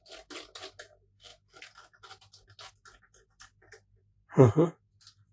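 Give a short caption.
Hands and a screwdriver working a PlayStation 3 disc drive's sheet-metal cover: a quick run of small clicks and scrapes.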